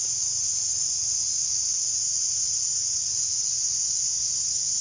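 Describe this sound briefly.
Steady, high-pitched drone of forest insects, unbroken and even in level, over a faint low hum.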